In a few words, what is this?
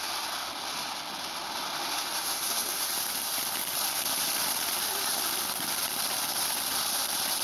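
firework fountain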